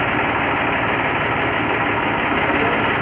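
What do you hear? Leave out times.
Massey Ferguson tractor's diesel engine idling steadily.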